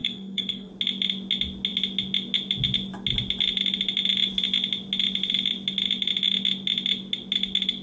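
Speaker clicks of a WB Johnson GSM-500 Geiger counter with a pancake probe. A few separate clicks at first; the rate climbs quickly into a dense, rapid chatter from about three seconds in, as the cesium-137 spark gap tube rests on the probe, reading about 1,000 counts per minute.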